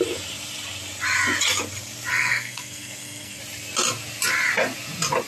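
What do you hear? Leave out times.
Metal spatula scraping and knocking against a steel kadhai as stir-fried sweet corn is scooped out onto a plate: a string of sharp scrapes and clinks.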